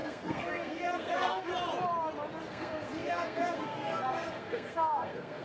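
Crowd of spectators shouting: several voices call out over one another without a break.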